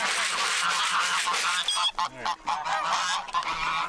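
A flock of geese honking over and over, many short calls overlapping.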